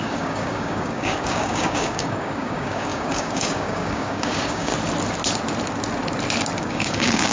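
Clear plastic shrink wrap being peeled and crinkled off a cardboard sweets box: scattered faint crackles and taps, with a louder stretch of crinkling near the end.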